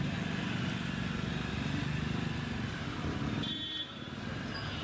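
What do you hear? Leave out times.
Street traffic: motor vehicles running and driving through floodwater on a waterlogged road.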